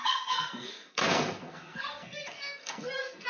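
A door banging once, loudly, about a second in, with indistinct voices around it.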